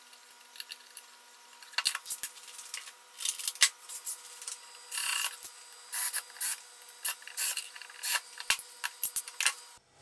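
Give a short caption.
Hands working on a cordless drill's plastic housing and parts on a wooden bench.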